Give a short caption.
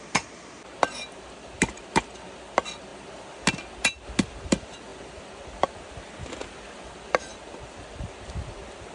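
Cleaver chopping on a round wooden chopping board.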